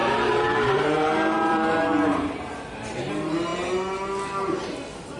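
Cattle mooing: a long, loud moo, then a second, quieter moo about halfway through.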